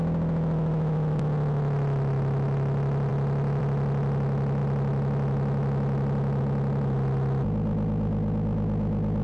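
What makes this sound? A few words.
car exhaust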